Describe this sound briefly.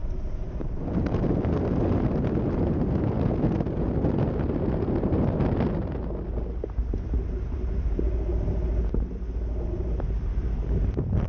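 Wind buffeting the microphone of a moving motorcycle, with the motorcycle's engine running steadily at cruising speed underneath.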